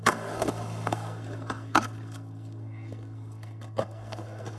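Skateboard dropping into a concrete bowl and carving, its wheels rolling on the concrete. Sharp clacks come just after the start and again about two seconds in, with a lighter knock near four seconds.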